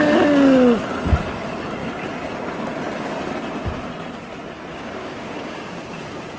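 Lionel toy electric train running around its track, a steady whirring noise of the motor and wheels that slowly fades as the train moves off. Near the start there is a brief, louder falling tone lasting about a second.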